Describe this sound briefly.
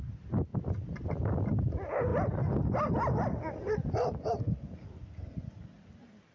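Several stray dogs barking on and off in a confrontation.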